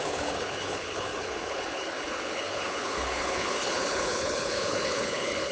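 Electric hand mixer running steadily, its beaters whisking a butter, sugar and egg cake batter in a glass bowl.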